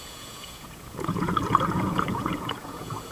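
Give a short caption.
Scuba diver breathing through a regulator underwater.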